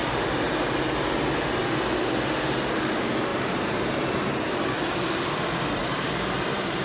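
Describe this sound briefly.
Automatic car wash heard from inside the car's cabin: a loud, steady rumble of water spray and rotating brushes working over the windshield and body.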